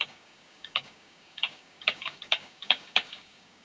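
Stylus tapping on a tablet touchscreen while block capitals are handwritten: about a dozen faint, short clicks at an uneven pace.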